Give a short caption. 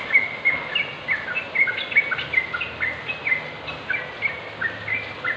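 Yellow-vented bulbul singing: runs of quick, short notes in three spells with short pauses between.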